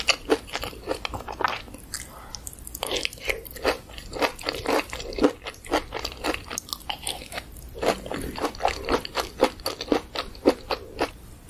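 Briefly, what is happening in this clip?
Close-miked chewing of cheesy baked sweet corn, with a dense, continuous run of quick wet clicks and crunches as the kernels break between the teeth.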